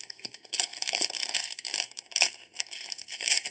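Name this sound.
packaging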